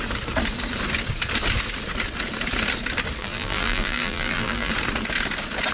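Steel hardtail mountain bike (Norco Torrent HT S2) riding fast down a rough, bumpy trail: a steady rushing of tyres over dirt and rock, with constant rattles and knocks from the unsuspended bike over the bumps.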